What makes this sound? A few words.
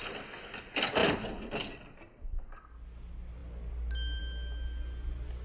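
knocks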